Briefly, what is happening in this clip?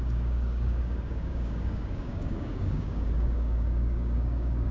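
Car cabin noise while driving over a sandy track.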